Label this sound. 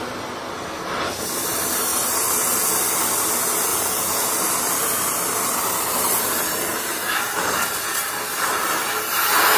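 welding torch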